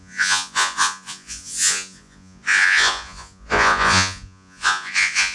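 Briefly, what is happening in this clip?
Clear, glossy slime being squished, folded and stretched by hand, giving irregular wet clicks, pops and crackles as air pockets burst.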